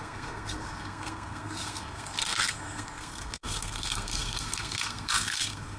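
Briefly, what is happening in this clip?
Hands tearing and crunching fresh produce, in short crisp strokes in small clusters, with two brief sudden dropouts in the sound.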